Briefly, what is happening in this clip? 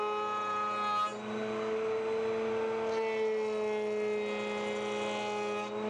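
Table-mounted router running at full speed while a test board is fed past a 1/2-inch round-over bit.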